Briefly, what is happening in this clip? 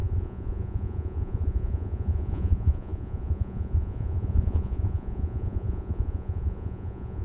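Inside an electric Jaguar I-PACE: road and tyre rumble, with a falling motor whine as the car slows to a stop.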